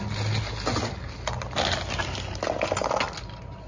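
Plastic parts bag and loose small hardware being handled on cardboard: plastic rustling with light clinks of screws and small metal pieces, in several short irregular bursts.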